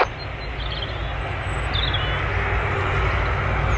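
Low, steady rumble of distant aircraft engines, growing slowly louder, with a few faint high chirps.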